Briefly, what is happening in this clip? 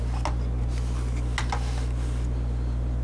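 Budget gaming mice's button switches clicking in a sound test: runs of rapid clicks alternating with single, louder clicks, over a low steady hum.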